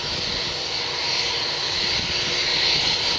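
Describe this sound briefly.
Airbus A319's twin IAE V2500 turbofan engines on landing.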